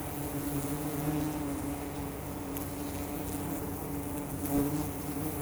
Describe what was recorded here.
Wild bees are digging holes in the ground of the forest.